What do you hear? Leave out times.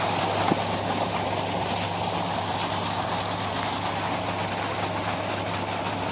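A steady mechanical drone, like a motor running, with a constant low hum under an even hiss.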